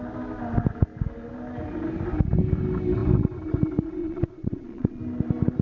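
A live band playing, heard muffled as held notes that shift pitch about once a second, buried under heavy low rumbling and frequent sharp knocks on the microphone.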